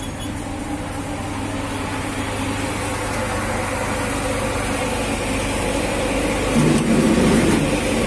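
A diesel passenger train running steadily beside the carriage: a low engine hum under a rumble that grows gradually louder, with a brief louder surge about seven seconds in.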